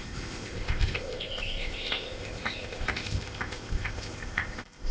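Outdoor morning ambience: birds chirping in short scattered calls over a low rumble and a faint steady hum. The sound cuts out briefly near the end.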